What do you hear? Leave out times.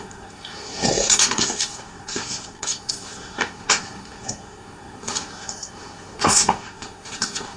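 Eating fried chicken: scattered crisp clicks and crackles of chewing and handling the pieces.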